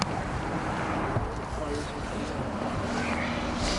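Low rumbling wind buffeting the microphone, with quiet voices underneath.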